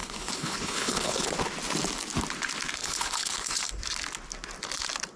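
Close, irregular crinkling and crackling from movement on dry forest litter of twigs and pine needles and from handling a trail camera strapped to a pine trunk, with a brief lull near the end.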